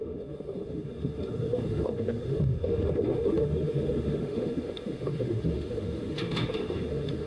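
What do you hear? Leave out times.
Muffled underwater sound: a steady, dull low rumble with gurgling, and a few short falling tones.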